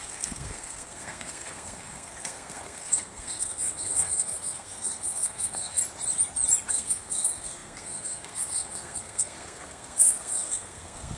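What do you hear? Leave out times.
A beagle, a Rhodesian ridgeback and a Weimaraner play-fighting on grass: scuffling and running.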